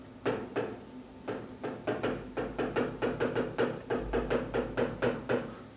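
Stylus tapping and scraping on a large touchscreen display while a word is hand-written in capital letters: a fast, irregular run of light clicks that stops shortly before the end.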